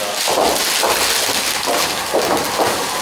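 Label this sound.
room ambience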